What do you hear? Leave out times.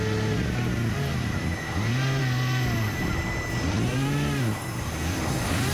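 Electric motors and fans of an RC hovercraft running hard, their pitch rising and falling in repeated swells as the throttle is worked, the swells coming quicker later on. A steady high whine runs underneath.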